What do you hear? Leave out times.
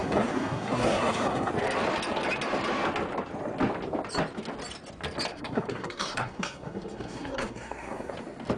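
Wind buffeting the microphone aboard a sailing yacht under way, a loud, steady rushing noise.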